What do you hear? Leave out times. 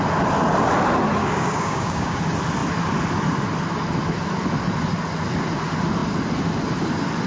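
Road vehicle driving.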